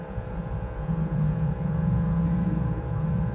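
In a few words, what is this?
hum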